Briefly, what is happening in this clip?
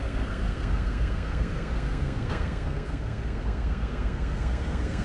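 Road traffic with double-decker buses and taxis passing: a steady low rumble of engines and tyres.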